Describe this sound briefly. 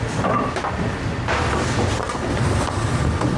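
Metal loaf tins and baking trays clanking and knocking as they are handled, over a steady hum of bakery machinery.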